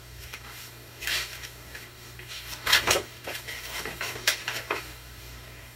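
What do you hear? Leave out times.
Pages of a paperback picture book being opened and turned: a handful of short papery rustles and flicks.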